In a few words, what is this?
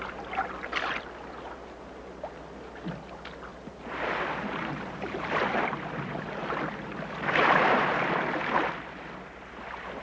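water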